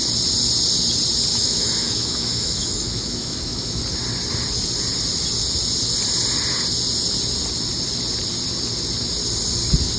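Steady outdoor ambience: a constant high insect chorus over a low rumble of wind on the microphone, with a couple of low thumps near the end.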